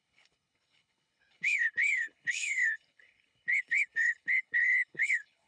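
A person whistling a run of short notes, three and then six in quicker succession, each note rising and falling around the same pitch.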